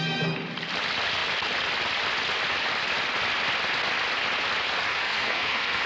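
A held orchestral chord ends under half a second in, giving way to steady studio-audience applause. It is heard on an old, narrow-bandwidth radio transcription recording.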